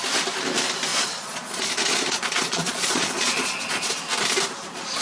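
Hands handling and pressing together the foam and plastic parts of a model jet: scattered light clicks, taps and rubbing, with a few sharper clicks.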